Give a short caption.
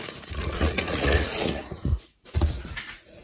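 Unboxing handling noise.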